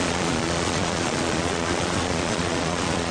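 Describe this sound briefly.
The flood-swollen Winooski River rushing through churning whitewater rapids: a steady, loud rush of water that does not let up.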